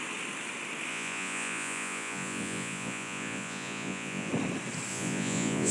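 Steady rushing outdoor noise of wind and distant street traffic, with a low rumble growing somewhat fuller in the middle of the stretch.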